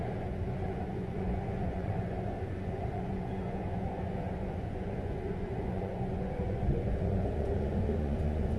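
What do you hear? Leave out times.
Rubber-tyred MP05 metro train running through a tunnel, heard from on board: a steady low rumble with a faint motor whine gliding up and down in pitch.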